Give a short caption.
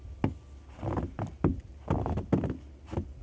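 Scattered short knocks and scuffs close to the microphone, coming in irregular clusters, over a faint steady low hum.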